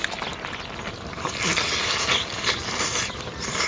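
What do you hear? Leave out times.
Close-up eating of charcoal-grilled bullfrog.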